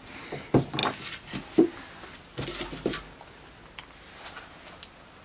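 Hand tools and an old electrical plug being handled at a wooden workbench, a screwdriver worked at the plug and a tool laid down on the bench: a run of clicks, scrapes and knocks through the first three seconds, the sharpest under a second and just under two seconds in, then only faint ticks.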